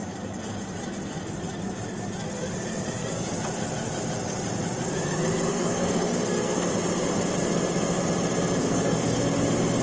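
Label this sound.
lathe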